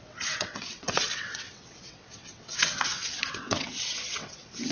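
Paper user-manual leaflets rustling and sliding against each other as they are handled, with scattered light clicks and taps.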